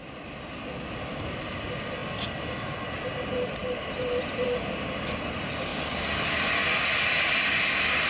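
Boeing 737-300's CFM56 jet engine running as a steady rush, growing louder about six and a half seconds in.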